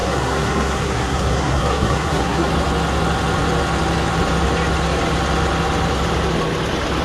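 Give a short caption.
John Deere 6520 tractor's six-cylinder diesel engine running steadily under load while pulling a trailed field sprayer.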